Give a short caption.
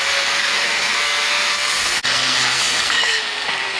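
Corded angle grinder with a small cutoff wheel cutting through scrap steel angle: a steady high motor whine under the hiss of the cut.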